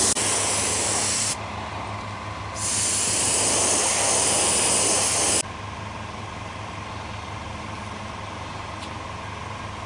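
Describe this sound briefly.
Airbrush spraying paint onto a crankbait lure body: a steady rush of air and paint mist in three long bursts with short breaks between them.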